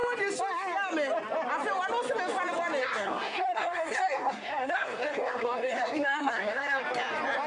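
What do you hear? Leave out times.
Speech only: a woman talking into a microphone, with other voices chattering around her.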